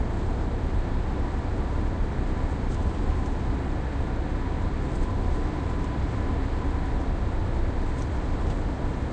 Inside Car on Motorway
A field recording of the interior of a car driving on a motorway recorded on a Zoom H8
GSPARRY, Zoom H8
cars, driving, inside